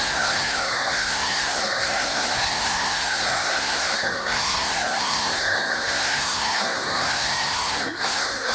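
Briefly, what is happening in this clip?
FPV quadcopter's brushless motors and propellers whining, the pitch rising and falling constantly with the throttle as it manoeuvres.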